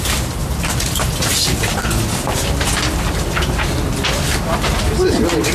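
Sheets of printed paper being handled and rustled, with scattered soft clicks over a steady low background rumble. A short pitched murmur comes in near the end.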